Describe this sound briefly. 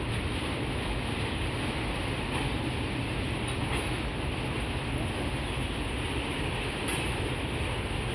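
Freight train of covered hopper wagons rolling past close by: a loud, steady noise of steel wheels running over the rails.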